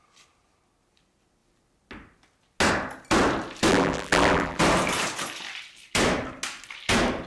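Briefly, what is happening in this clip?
The 1993 Honda Acty's shattered windshield glass being struck and broken out with a hand tool.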